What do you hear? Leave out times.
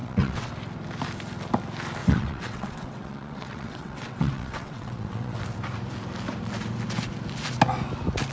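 Tennis ball being stopped and hit with rackets and bouncing on gravel during a slow rally.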